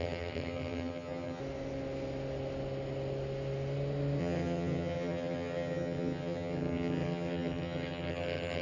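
Distant paramotor engine droning steadily overhead, its pitch wavering slightly and growing a little louder midway.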